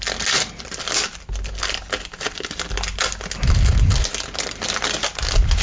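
Foil-lined trading card pack wrapper being torn open and crinkled by hand: irregular crackling and tearing, with two low thuds from handling, about three and a half seconds in and near the end.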